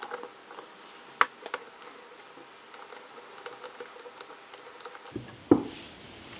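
Screwdriver turning small screws in the round plate of a Myford ML7 lathe apron: faint metal clicks and scrapes, with two sharper clicks about a second in and a dull knock near the end.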